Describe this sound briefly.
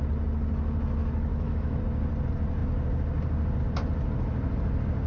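Heavy truck's diesel engine running under way on the highway, with steady road noise.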